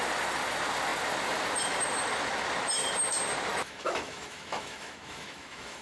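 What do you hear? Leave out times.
Dm7 diesel railcar rolling slowly along a station platform track.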